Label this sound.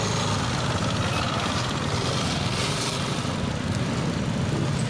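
tricycle engine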